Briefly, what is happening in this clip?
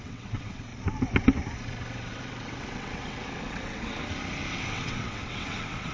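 ATV engine running steadily while riding a rough dirt trail.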